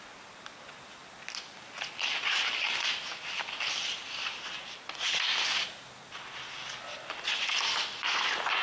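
Paper rustling and crinkling in short, irregular spells, with scattered light clicks and one sharper click about five and a half seconds in.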